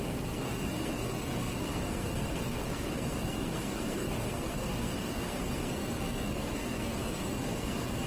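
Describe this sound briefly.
Steady hiss of background noise with two faint, steady high-pitched tones running under it, and nothing else happening.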